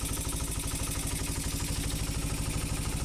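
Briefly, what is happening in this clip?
Suzuki Raider 150 single-cylinder four-stroke engine idling steadily on a newly fitted OKO 28 mm carburetor, at about 1,500 rpm.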